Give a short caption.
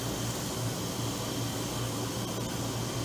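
Steady low hiss with a faint low hum underneath, even throughout, with no clinks or knocks.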